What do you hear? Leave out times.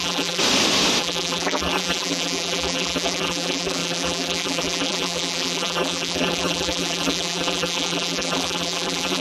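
Waterfall: a steady, even rush of water cascading down close to the microphone.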